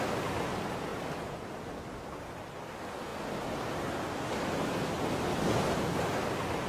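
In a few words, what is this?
water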